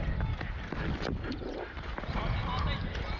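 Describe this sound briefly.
Low rumbling wind and movement noise on a helmet-mounted camera, broken by a few sharp knocks.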